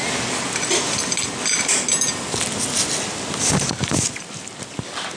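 Kitchen clatter: a few light clinks of utensils against dishes, then a heavier knock on the counter about three and a half seconds in.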